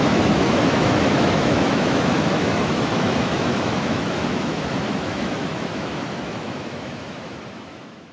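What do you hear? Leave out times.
Waterfall pouring into a canyon pool: a steady rush of falling and churning water.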